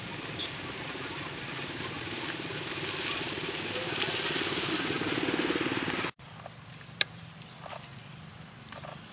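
A motor vehicle engine running steadily and growing louder as it approaches, cut off abruptly about six and a half seconds in. Quieter outdoor ambience follows, with one sharp click about a second later.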